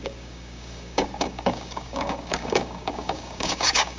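Small clicks and knocks of plastic bottles being handled and set down on a metal tray. A quick, uneven run of them begins about a second in, with the loudest cluster near the end.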